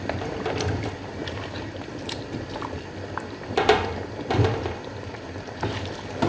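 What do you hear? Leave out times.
A pot of tomato-and-meat stew bubbling steadily on the boil.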